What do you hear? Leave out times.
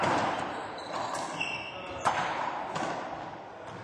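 A racquetball rally: the hollow rubber ball cracking off racquets and the court walls in quick irregular succession. Each hit echoes in the enclosed court.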